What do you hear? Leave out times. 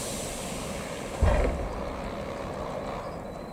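1861 Robert Stephenson & Co. steam locomotive letting off steam as it creeps forward.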